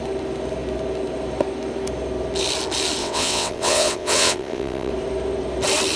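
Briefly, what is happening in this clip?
Ryobi BDX-1 3.6 V cordless screwdriver turning a step drill bit over a steady hum.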